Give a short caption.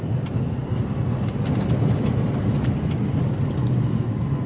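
Diesel engine of an HGV lorry running steadily as it drives slowly along a lane, heard from inside the cab as a low drone. Scattered light clicks sound over it.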